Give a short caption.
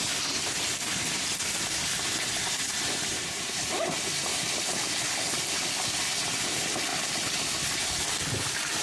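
Small stick fire of hardwood and pine crackling and hissing steadily, with a few sharper pops.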